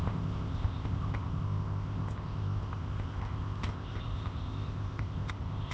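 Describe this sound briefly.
City street traffic: a steady, unbroken rumble of passing road vehicles, with faint voices and small clicks over it.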